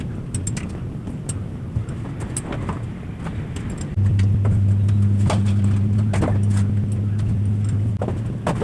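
Light clicks and knocks of jars and containers being handled and set down on a kitchen shelf. About four and a half seconds in, a low steady hum starts and runs for about four seconds before stopping.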